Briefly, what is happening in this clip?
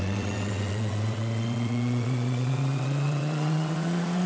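Turbocharged VW 07K 2.5-litre five-cylinder in a Porsche 944, on a chassis dyno, making one long pull.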